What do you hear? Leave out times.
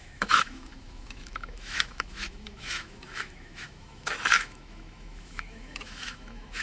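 Small garden trowel scooping and stirring potting soil in a rust-stained metal tray: irregular short scrapes, the blade now and then grating and clinking on the tray.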